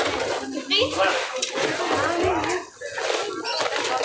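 Indistinct voices of several people talking in the background, with nobody speaking clearly into the microphone.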